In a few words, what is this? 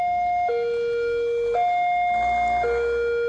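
crossing siren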